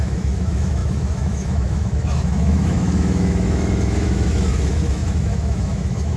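Freight train's covered hopper cars rolling past on the rails: a steady low rumble of steel wheels, with a hum that swells and fades about halfway through.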